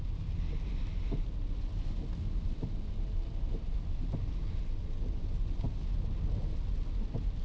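Steady low rumble of road and engine noise heard inside the cabin of a Mercedes-Benz E320 driving on wet roads in rain, with rain on the car and scattered faint ticks.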